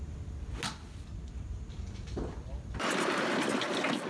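A golf club striking a ball off a driving-range mat: one sharp click a little under a second in, over a low rumble. About three seconds in, this gives way abruptly to louder, steady noise from a moving golf cart.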